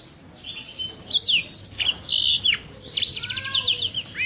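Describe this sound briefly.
Black-throated canary singing.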